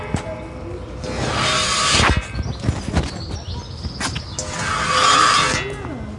Sound effects > Natural elements and explosions
250609 11h17 Albi Madeleine Bd Strasbourg - Fingernail handrailing
Subject : Recorded for Dare2025-09 Friction-Metal Date YMD : 2025 06 09 (Monday) 11h17 Location : Albi madeleine 81000 Tarn Occitanie France. Outdoors Hardware : Tascam FR-AV2, Soundman OKM1 One side held next to the railing. Weather : Clear sky 24°c ish, little to no wind. Processing : Trimmed in Audacity. Probably a 80hz 36db per octave HPF applied. (Check metadata) And used a single side of the capture to make it mono. Notes : That day, there was a triathlon going on. Also a few more people/noise around that I would like to record such a foley sound, but something is better than nothing?
2025, 81000, Albi, City, cringe, Dare2025-09, Dare2025-Friction, experimental, finger-nail, France, FR-AV2, friction, june, metal, monday, mono, Occitanie, OKM, OKM-1, OKM1, Outdoor, scratching, single-microphone-mono, Soundman, Tarn, Tascam, weird